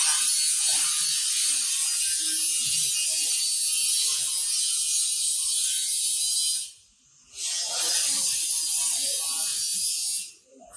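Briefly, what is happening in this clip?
Steady scratchy scrubbing of bare concrete stair treads being cleaned with water by hand.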